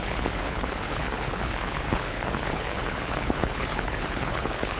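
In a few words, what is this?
film noise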